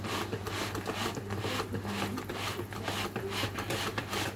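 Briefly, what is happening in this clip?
Wire whisk stirring flour into a liquid batter in a plastic bowl.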